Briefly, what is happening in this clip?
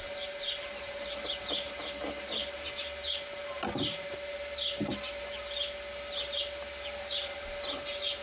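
A knife cutting through a crusty baked kraffin and knocking a few times on a wooden board.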